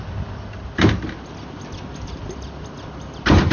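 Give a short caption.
Pressure washer jet spraying water onto a McHale bale wrapper.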